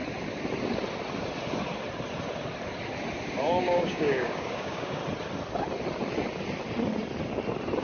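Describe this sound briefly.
Small waves breaking and washing up a sandy beach, the surf rising and falling in slow swells, with wind rumbling on the microphone.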